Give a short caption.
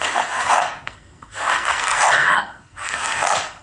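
Hairbrush bristles brushed across the palm of a hand.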